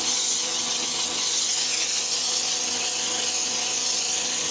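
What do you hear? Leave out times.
A pressure washer running steadily, its motor and pump humming under the hiss of the water jet spraying onto a shag rug.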